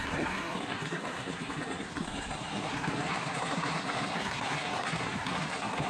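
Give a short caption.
A rocky stream rushing and splashing over stones, a steady stream of water noise.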